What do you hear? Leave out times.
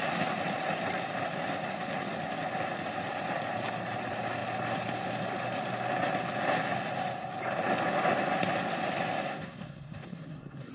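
Ground fountain firework burning.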